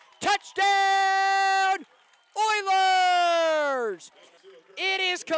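A man's voice calling a long, drawn-out "Touchdown!": two held syllables, the first on one steady pitch for about a second, the second sliding down in pitch, followed by ordinary speech near the end.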